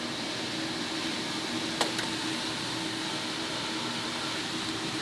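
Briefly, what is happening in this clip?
Steady hum of a kitchen ventilation fan.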